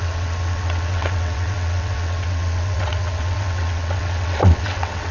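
A steady low electrical-sounding hum with a few faint ticks of a box and tissue paper being handled, and one sharp knock of handling about four and a half seconds in.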